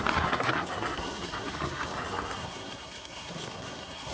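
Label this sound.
motorcycle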